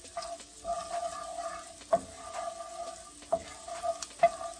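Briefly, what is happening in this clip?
Minced garlic sizzling in olive oil in a nonstick skillet over medium-high heat, stirred with a wooden spoon that knocks against the pan now and then.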